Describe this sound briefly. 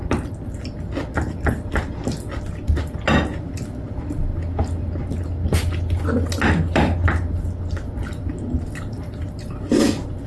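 A person eating close to the microphone: chewing and crunching mouth sounds from a meal of curry and crunchy radish kimchi, with scattered sharp clicks of chopsticks and a metal spoon against plates.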